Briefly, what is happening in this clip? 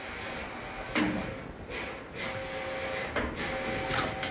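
Electric-hydraulic pump motor of a two-post car lift running in short spurts with a steady hum and whine, with several sharp metal knocks among it.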